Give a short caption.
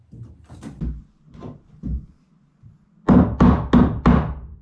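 Hammer blows on wood, in quick runs of several strikes with pauses between, as work goes on at the cabin's wooden door frame.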